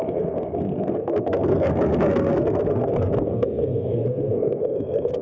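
Underwater sound picked up through a camera's waterproof housing: a steady, muffled rumble and rush with the bubbling of scuba divers' exhaled air, and scattered faint clicks.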